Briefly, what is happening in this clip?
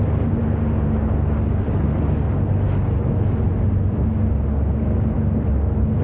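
Sea-Doo GTX 300 personal watercraft running on open water: a steady engine drone with a constant low hum, mixed with wind rumble on the microphone and splashing water.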